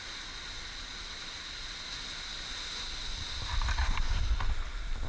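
Whitewater rushing through a concrete weir drop, a steady hiss. From a little past halfway it grows louder with a heavy low rumble, and a few short knocks come through.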